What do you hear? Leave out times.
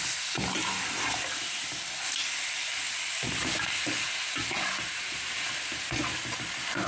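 Lamb pieces frying and sizzling in oil and spice masala in an aluminium pot, stirred with a metal spoon that scrapes and clinks against the pot many times.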